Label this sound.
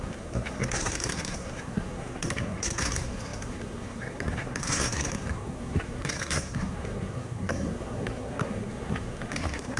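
poker chips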